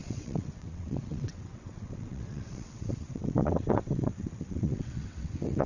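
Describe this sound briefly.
Footsteps on a muddy field track with wind rumbling on the phone's microphone. The sound is loud in long stretches, with short quieter breaks.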